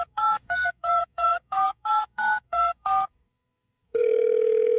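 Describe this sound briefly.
Telephone keypad dialing tones: about eleven quick two-tone beeps in a row.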